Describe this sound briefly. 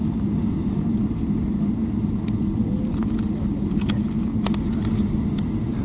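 Cabin noise inside a Boeing 777-200 taxiing on the ground after landing: a steady low drone from the engines at taxi power, with a few light clicks and rattles scattered through it.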